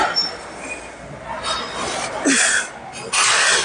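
A person's forceful, noisy breaths, three short blasts, with a brief low grunt on the second one, about two and a half seconds in.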